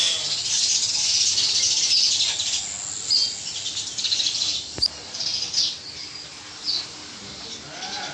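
Small birds chirping, short high calls repeating about once a second, over a steady high hiss of insects.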